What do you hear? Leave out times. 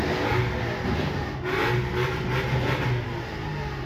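Car engines revving and accelerating past one after another, their pitch rising and falling.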